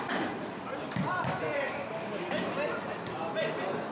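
A football being kicked on the pitch, twice, with sharp thuds, over shouting voices.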